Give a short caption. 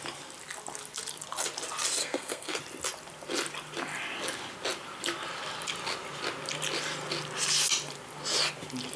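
Two people slurping spicy instant noodles and chewing wetly, with many small sharp clicks and smacks throughout and a few louder slurps.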